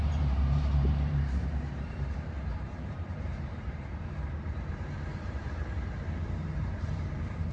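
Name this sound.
truck engine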